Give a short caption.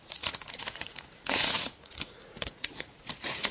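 Trading card booster pack wrapper being torn open and crinkled by hand.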